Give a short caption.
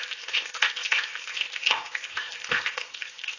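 Whole spices (bay leaves, cinnamon, black cardamom, black peppercorns and cloves) sizzling and crackling in hot oil in an aluminium pot. The sizzle fades gradually.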